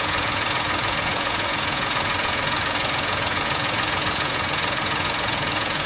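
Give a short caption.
Perodua Ativa's 1KR-VET 1.0-litre turbocharged three-cylinder petrol engine idling steadily, heard close up with the bonnet open.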